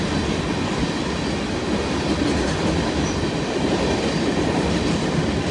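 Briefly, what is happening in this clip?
A CN freight train's cars rolling past close by.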